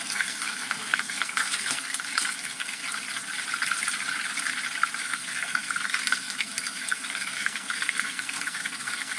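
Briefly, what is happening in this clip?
Whole dorado fish deep-frying in hot oil in a pan: a steady sizzle of bubbling oil, thick with small crackles.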